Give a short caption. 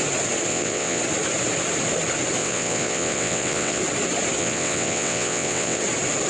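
Steady rush of a shallow river flowing over its bed, with a thin steady high-pitched hum above it.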